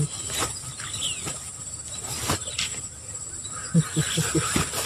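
Steady high-pitched drone of insects, with a quick run of soft thumps and rustles about four seconds in as a hooked eel is hauled out of the ditch onto the grass.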